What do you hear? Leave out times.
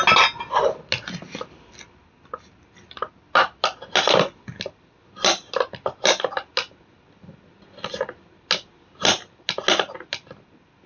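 Irregular wooden clacks and knocks from a child's wooden toy knife and play food being handled on a wooden cutting board.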